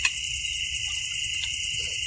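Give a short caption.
Steady night chorus of crickets and other insects, with faint scattered clicks and taps now and then.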